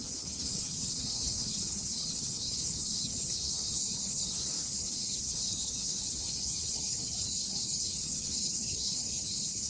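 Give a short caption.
Steady high-pitched chorus of insects buzzing in the background.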